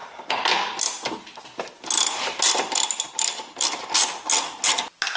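Hand ratchet clicking in quick, uneven runs as bolts are backed out of a dashboard.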